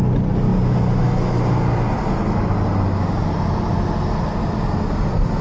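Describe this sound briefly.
Ford Mustang EcoBoost's turbocharged 2.3-litre four-cylinder engine heard from inside the cabin while driving, its note rising and falling with the revs.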